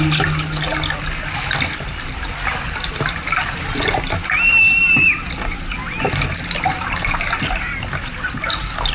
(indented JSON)
{
  "title": "Molėtai, Lithuania, lake Bebrusai, abandoned pontoon",
  "date": "2012-06-30 17:20:00",
  "description": "contact microphone on abandoned metallic pontoon",
  "latitude": "55.20",
  "longitude": "25.47",
  "timezone": "Europe/Vilnius"
}